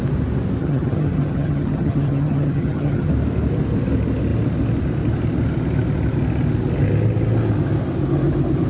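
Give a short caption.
Ford Mustang engines rumbling as a stream of cars drives past.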